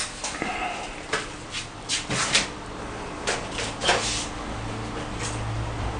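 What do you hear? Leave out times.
Scattered rustles and soft knocks from movement among close foliage and handling of the camera and microphone.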